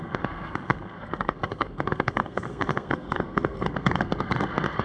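Fireworks going off in a rapid, unbroken string of sharp bangs and crackling pops, many each second.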